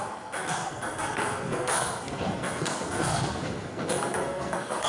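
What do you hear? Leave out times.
Table tennis rallies: the celluloid ball clicking off the bats and the table in quick alternation.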